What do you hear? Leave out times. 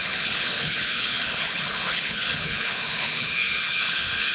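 Vacuum cleaner motor running steadily with a high whine while cleaning a pickup's carpet and door sill.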